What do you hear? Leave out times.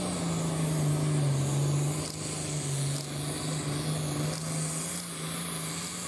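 Diesel farm pulling tractor at full throttle dragging the weight-transfer sled down the track.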